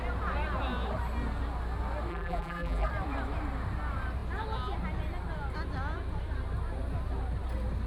楊明夜市, Yangmei Dist. - night market
night market, vendors peddling